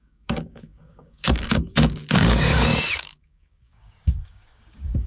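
Cordless drill turning a socket on a long extension to undo a rear-seat mounting bolt: a few short trigger blips, then a run of over a second with the motor's whine rising and falling. A single sharp knock a little past four seconds in.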